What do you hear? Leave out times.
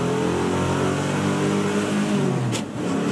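Small-block Ford V8 roller motor of a 1963½ Ford Galaxie 500, heard from inside the cabin, accelerating hard through the gears of its five-speed manual.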